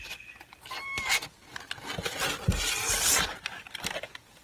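Tissue paper and a towel rustling and scraping in a cardboard box as a hand moves among small kittens, with a soft knock on the box in the middle. A short, high kitten mew about a second in.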